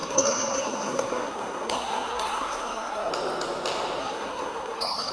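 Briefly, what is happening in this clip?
Celluloid-type table tennis ball being struck back and forth, short sharp ticks of ball on rubber paddles and on the table, coming in irregular runs of rallies with pauses between points.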